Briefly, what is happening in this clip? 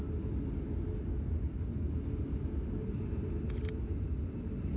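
A steady low rumble runs throughout.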